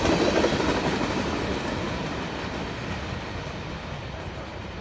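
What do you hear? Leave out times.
Grain train of covered hopper cars rolling past at speed, its wheels clattering over the rail joints.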